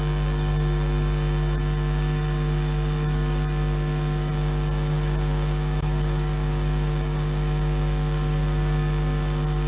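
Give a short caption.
Steady electrical mains hum with a buzzy stack of many overtones, unchanging in level and pitch.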